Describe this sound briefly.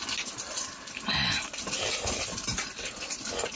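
Egg noodles being eaten from a metal bowl: slurping and chewing, with a fork clicking against the bowl.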